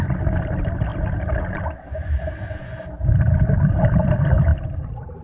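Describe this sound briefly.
Scuba diver breathing through a regulator underwater.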